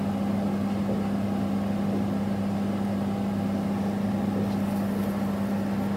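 Steady low hum that holds one pitch without change, under a light hiss of room noise.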